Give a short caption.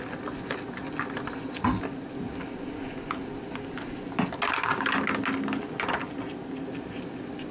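Plastic bag of sliced bacon crinkling and rustling as it is handled, opened and emptied into a skillet.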